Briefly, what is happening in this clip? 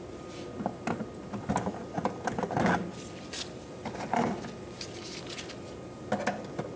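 Plastic push clips being pried out of a car's wheel-well splash shield with a small pry tool: scattered sharp clicks and snaps.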